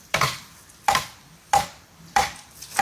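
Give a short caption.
Repeated sharp strikes of a hand tool on bamboo.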